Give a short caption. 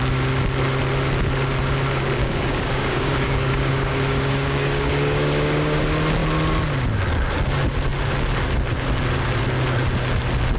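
Sport motorcycle engine running under way, heard from the rider's seat over steady wind rush.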